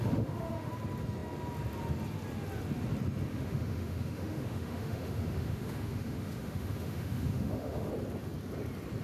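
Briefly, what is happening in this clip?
Thunderstorm: a steady low rumble of rain and wind with thunder.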